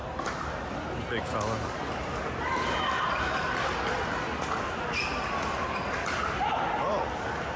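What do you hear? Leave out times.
Pickleball paddles striking a hard plastic ball in a rally, sharp pops at irregular intervals.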